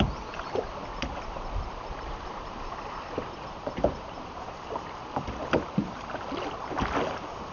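Small lake waves lapping and slapping against the side of a small aluminium boat, with irregular light knocks and splashes over a steady wash of water.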